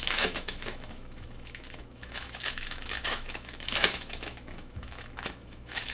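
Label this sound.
trading cards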